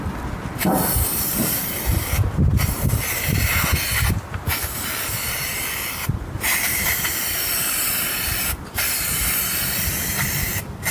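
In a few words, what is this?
spray can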